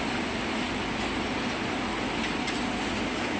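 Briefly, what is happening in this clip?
Steady mechanical din of factory machinery, with a few sharp knocks.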